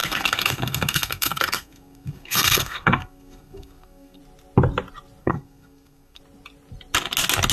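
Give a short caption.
A deck of tarot cards being shuffled by hand.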